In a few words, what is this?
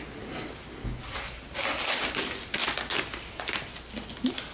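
plastic bag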